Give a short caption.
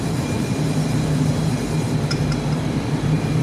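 Steady low machine hum with a faint high whine, unchanging throughout. A few light clicks of plastic bottles and a glass beaker being handled.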